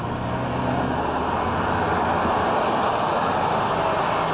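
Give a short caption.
A BMW X5 SUV driving.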